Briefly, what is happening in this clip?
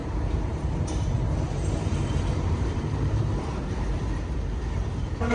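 Steady low rumble.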